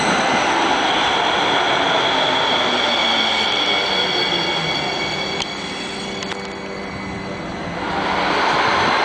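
NJ Transit Hudson-Bergen Light Rail cars running through a station: a steady rumble of wheels on the rails with high, steady whines over it. The sound drops a little about six seconds in and swells again near the end as a car approaches.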